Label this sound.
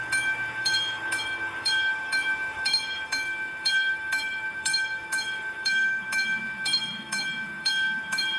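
crossing bell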